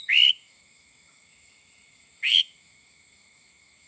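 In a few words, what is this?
bulbul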